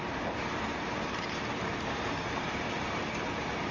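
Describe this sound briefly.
Cold milling machine running under load, its milling drum grinding up asphalt and its engine running steadily, with milled material pouring off the conveyor into a dump truck.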